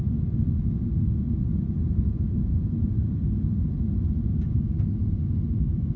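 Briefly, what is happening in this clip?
Cabin noise inside a Boeing 777-300ER on approach: a steady low rumble of airflow and its GE90 engines.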